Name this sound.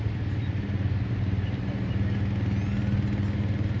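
engine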